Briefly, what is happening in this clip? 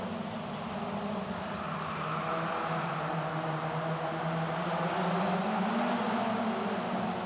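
Rally hatchback's engine held at high revs while the car drifts and spins, its note rising and falling a little.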